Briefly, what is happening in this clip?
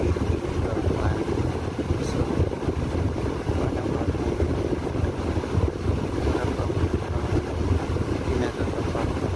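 Steady low rumbling noise of air buffeting the phone's microphone.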